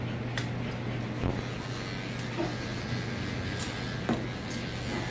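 Electric dog-grooming clipper fitted with a 1-inch snap-on comb, running with a steady low hum. A few light clicks and taps sound over it.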